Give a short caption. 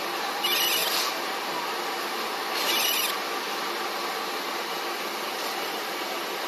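Fiber laser marking machine with a rotary pen fixture running.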